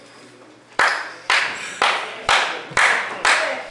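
Steady, evenly spaced hand claps, about two a second, beginning about a second in: seven sharp claps in a row in a hall.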